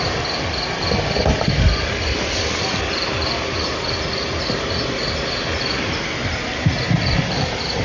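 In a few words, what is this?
cricket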